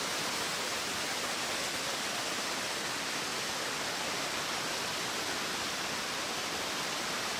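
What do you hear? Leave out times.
River water rushing in white-water rapids through a narrow rock gorge at a waterfall: a steady, loud, unbroken rush. The river is running high, swollen after a typhoon.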